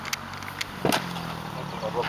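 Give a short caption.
Sharp knocks and clacks of sparring.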